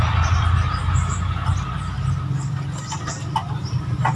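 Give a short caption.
Outdoor background of small birds twittering.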